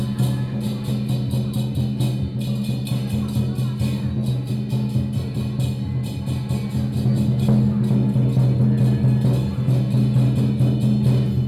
At the station next to the Community Carnival, Binaural recordings, Traditional percussion performances, Sony PCM D50 + Soundman OKM II
Beitou District, Taipei City, Taiwan, 3 November 2013, ~14:00